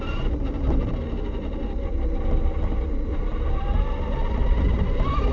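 Losi 22S-SCT radio-controlled short course truck driving, heard from a camera mounted on its body: its electric motor and gears whine, gliding up and down in pitch with the throttle, over a steady rumble from the ride. Near the end the whine rises as the truck speeds up.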